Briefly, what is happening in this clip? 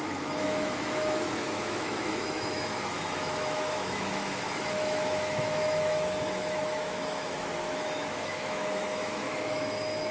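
Shark Rotator upright vacuum running over an area rug: the steady rush of suction with a high motor whine on top, swelling and easing slightly as the cleaner head is pushed back and forth.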